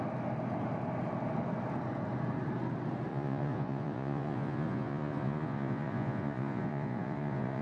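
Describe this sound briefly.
Tecnam Sierra light aircraft in cruise, its Rotax 912 four-cylinder engine and propeller giving a steady drone inside the cabin.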